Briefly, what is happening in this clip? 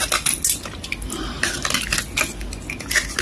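Kitchen knife blade scraping the softened outer layer off a water-soaked grey block: a run of irregular gritty scrapes and crunchy clicks, some strokes sharper and louder than others.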